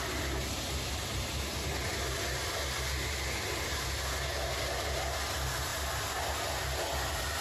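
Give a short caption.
Hot-water pressure washer jet hissing as it blasts dirt off an old Massey Ferguson 135 tractor, with a steady low hum underneath.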